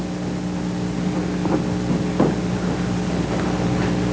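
Steady electrical hum with overtones over tape hiss from an old videotape recording, with a few faint short sounds in the room.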